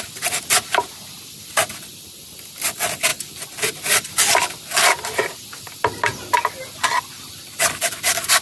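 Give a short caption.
A heavy chopping knife cutting a banana stem on a wooden board.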